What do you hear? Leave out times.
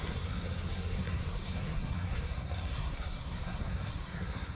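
A steady low drone with a fine, rapid, even pulse, like an engine running at a constant speed.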